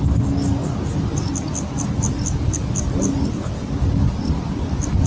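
An insect chirping in runs of short, evenly spaced high chirps, about four or five a second, with a pause in the middle. Under it is a low rumble that grows stronger near the end.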